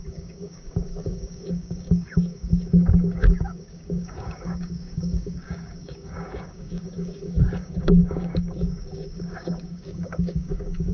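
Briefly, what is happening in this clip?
Underwater sound heard through a camera submerged in lake water: a steady low hum with scattered sharp clicks and knocks.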